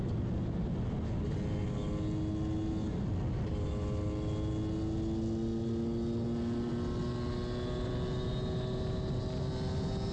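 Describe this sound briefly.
Yamaha YZ250 two-stroke engine pulling hard under acceleration. Its pitch climbs in long sweeps and drops sharply between them, as on gear changes.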